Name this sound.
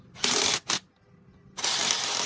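hiss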